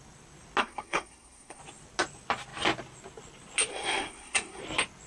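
Small amber beard-oil bottles being handled in and out of a cardboard box: about ten sharp clicks and knocks as the bottles tap against each other and the box, with a brief scrape of the packaging a little before 4 s.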